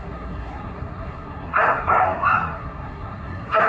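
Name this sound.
dog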